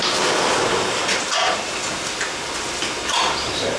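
Two sharp, short clicks about two seconds apart, like a button being pressed, over quiet room tone.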